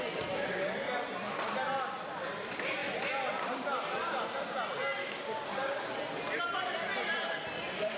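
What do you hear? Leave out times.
Indistinct chatter of many voices echoing in a large gymnasium, with a few short knocks.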